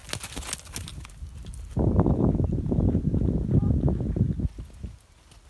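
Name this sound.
horse hooves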